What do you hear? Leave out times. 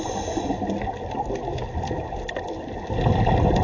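Scuba diver breathing through a regulator underwater, heard from a camera housing: surges of gurgling exhaled bubbles, with two short hissing inhalations.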